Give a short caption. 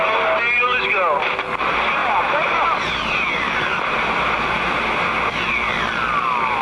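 CB radio on sideband receiving skip: a steady rush of static with faint, garbled distant voices.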